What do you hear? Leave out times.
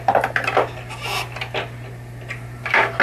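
Small metal parts clicking and clattering as nuts and hardware are taken off a pinball playfield by hand.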